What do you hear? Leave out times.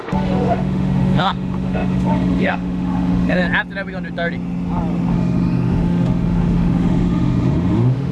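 The 2007 Ford Mustang's 4.0-litre V6, fitted with shorty headers and a cold air intake, is accelerating hard from a roll, heard from inside the cabin.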